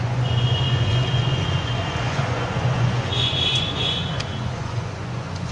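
Steady low rumble and hiss of background noise, with a thin high tone held for about two seconds and then two short high tones a little past the middle.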